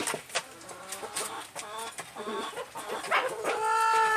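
Indio Gigante rooster crowing. A few short sliding notes lead into one long drawn-out note, about a second and a half long, that rises and then falls, a little past halfway through.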